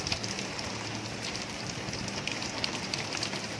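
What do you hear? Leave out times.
Steady rain falling on leafy garden plants and a flat sheet, a hiss dotted with the ticks of individual drops, over a steady low hum.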